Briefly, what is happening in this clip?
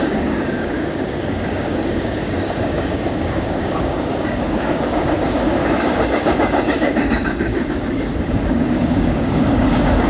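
Freight cars of a mixed manifest train rolling past close by: a steady rumble of steel wheels on rail with a rapid clickety-clack of wheels over rail joints, swelling and easing as each car goes by.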